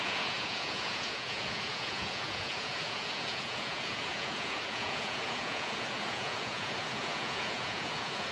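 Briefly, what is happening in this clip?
Heavy thunderstorm downpour: a steady, loud rush of rain pouring off a roof edge and beating on foliage.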